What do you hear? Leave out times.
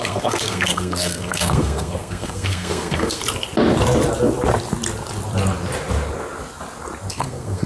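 Close-up eating sounds: wet chewing and fingers mixing rice and fish curry on steel plates.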